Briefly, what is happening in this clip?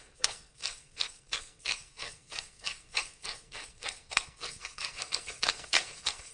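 Hand-twisted pepper mill grinding peppercorns.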